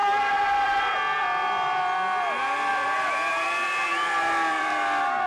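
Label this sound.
motorcycle engine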